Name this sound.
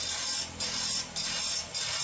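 bench grinder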